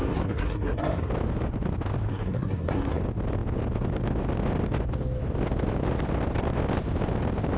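Heavy wind noise on the microphone of a moving motor trike, with the trike's engine running underneath.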